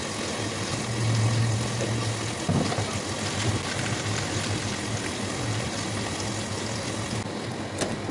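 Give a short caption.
Butter-garlic sauce simmering in a non-stick frying pan, a steady bubbling hiss.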